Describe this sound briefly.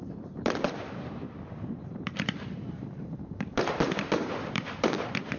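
Professional firework display with aerial shells bursting. A few separate bangs come first.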